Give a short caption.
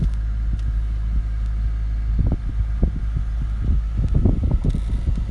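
Steady low machine rumble with a few faint steady tones above it. Wind buffets the microphone, with scattered low thumps.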